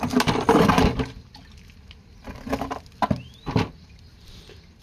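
Scraping and knocking as a plastic container is shifted about on a concrete floor. There is one long burst a moment in, then three shorter ones between about two and four seconds.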